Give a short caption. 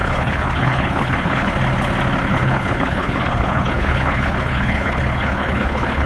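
Peterbilt 379 day cab's heavy diesel engine idling steadily, a constant low rumble with no revving.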